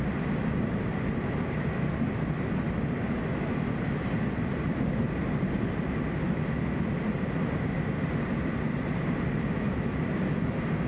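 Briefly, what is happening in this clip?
Cabin running noise of a TEMU2000 Puyuma electric multiple unit travelling at speed: a steady, unbroken rumble with a thin high tone held throughout.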